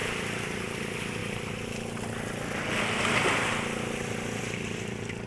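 Steady hum of a fishing boat's motor running, with the rush of water and wind swelling briefly about two and a half seconds in.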